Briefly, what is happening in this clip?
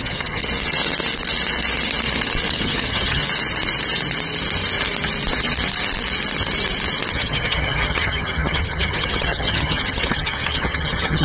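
Stick-welding arc from a flux-coated electrode burning in a deep, narrow groove weld.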